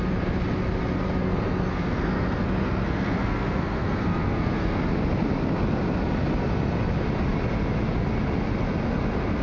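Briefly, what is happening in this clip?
Onboard sound of a 2002 Yamaha FZ1 at riding speed: heavy wind rush over the microphone.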